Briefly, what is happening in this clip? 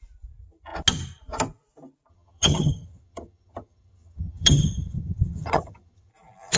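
A steel bar clamp being fitted and tightened across a timber joint: irregular clicks and knocks of the bar and its sliding jaw against the wood, with the screw handle being turned.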